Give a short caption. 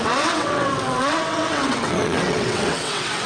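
Motorcycle engines revved up and down several times, the pitch rising and falling over and over, as a rider holds his bike at high revs in a tyre-smoking burnout.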